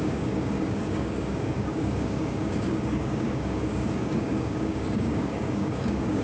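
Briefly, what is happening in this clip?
MTR M-train running along the line, heard from inside the carriage: a steady rumble of wheels and running gear with a steady hum.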